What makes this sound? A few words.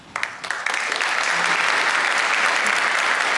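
audience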